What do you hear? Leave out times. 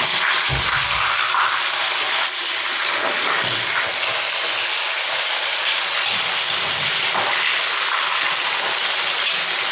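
Pork belly slices frying in hot oil in a pan over medium heat.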